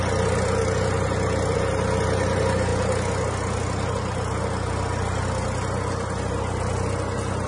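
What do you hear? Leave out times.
Massey Ferguson 245 tractor's three-cylinder diesel engine running steadily while pulling a seed drill.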